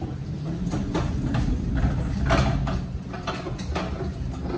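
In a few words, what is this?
footsteps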